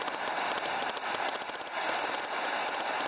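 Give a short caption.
Hand hammer striking red-hot 1/4-by-1-inch steel bar stock on an upright steel I-beam anvil in a rapid, steady run of blows, hot-forging a bolt-jaw tong blank.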